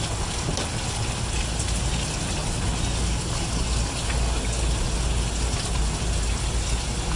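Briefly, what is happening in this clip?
Steady rain falling, an even hiss of drops.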